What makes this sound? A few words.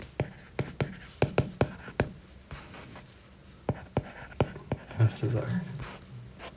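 stylus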